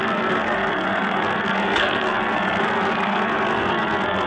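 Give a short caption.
TECO corn grain dryer running, its big fans giving a loud, steady rush of air over a constant low hum.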